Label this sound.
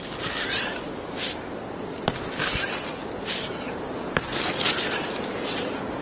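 sledgehammer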